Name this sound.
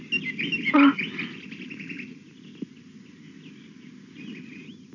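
bird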